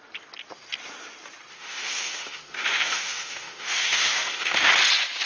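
Telemark skis carving through snow: a hiss that swells in about four surges, one per turn, getting louder as the skier comes closer. A few faint ticks come before the first turn.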